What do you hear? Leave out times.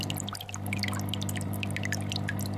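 Aquarium air bubbler bubbling in a constant stream of small pops and drips over the steady low vibrating hum of a fish tank filter.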